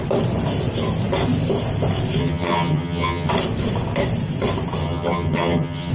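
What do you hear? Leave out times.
Wooden spatula stirring and scraping a dry chicken masala around a coated frying pan, with irregular scrapes and light taps over a steady sizzle as the mixture fries.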